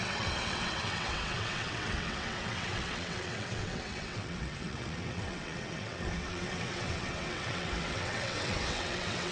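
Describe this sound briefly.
Taigen M41 Walker Bulldog 1/16 RC tank driving.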